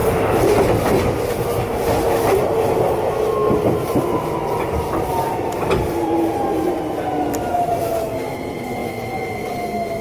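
Electric commuter train heard from inside the car as it brakes into a station: the traction motors whine in a tone that falls steadily in pitch over the wheel and rail rumble, and a steady higher tone comes in about eight and a half seconds in.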